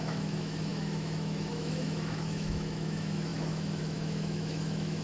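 A steady low hum with an even hiss underneath, unchanging throughout.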